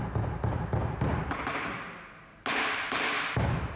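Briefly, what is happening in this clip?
Percussion keeping time for dance practice.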